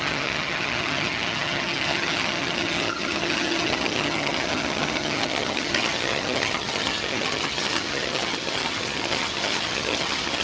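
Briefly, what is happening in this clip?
A CFR Class 060-DA (ST43) diesel-electric locomotive with its Sulzer 12LDA28 diesel engine, hauling a heavy stone freight train, grows steadily louder as it approaches.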